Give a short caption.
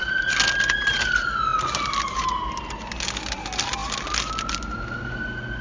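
An emergency vehicle's wail siren rising and falling slowly.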